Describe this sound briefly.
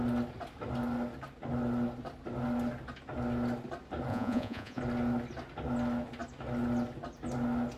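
Electrolux LCA 12 kg top-loading washing machine in its wash cycle, the agitator churning the load in soapy water.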